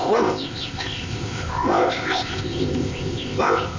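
A dog barking: three short barks, about a second and a half apart.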